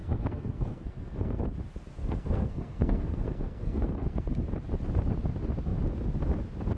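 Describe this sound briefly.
Strong coastal wind buffeting the microphone.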